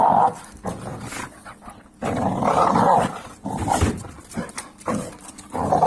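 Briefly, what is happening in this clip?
American Staffordshire terrier growling at a Kuvasz puppy during rough play, in repeated short bouts of growls with brief quieter pauses.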